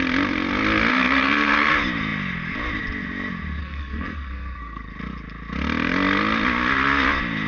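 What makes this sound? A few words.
dirt bike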